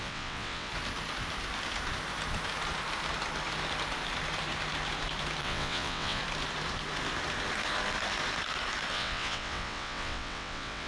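HO-scale model train of KiHa 40 and KiHa 58 diesel railcars running past on sectional track. Its wheels make a steady rolling rush over the rails under a low motor hum, with a run of sharp clicks over the rail joints as it passes closest, about halfway through.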